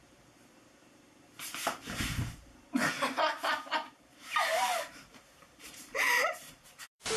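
A young woman laughing in short bursts, rising to a high squeal near the end. About one and a half seconds in, there is a rustle and flap of a large bedsheet being swung.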